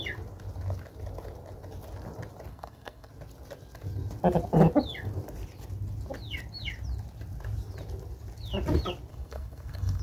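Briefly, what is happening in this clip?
A flock of free-range chickens clucking intermittently as they forage.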